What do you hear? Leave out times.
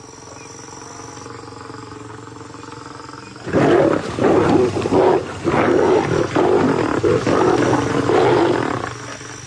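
Young male lions growling at one another in a threatening standoff.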